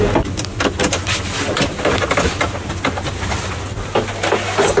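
Irregular plastic clicks and knocks from a car's centre-console armrest housing being handled and lifted out, over a faint low steady hum.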